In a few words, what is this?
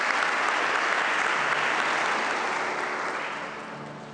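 applause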